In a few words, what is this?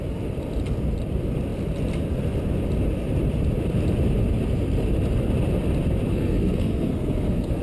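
wind noise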